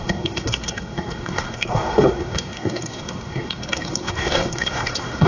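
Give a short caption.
Sticky, squelching clicks of a hand kneading marinated chicken pieces in a glass bowl.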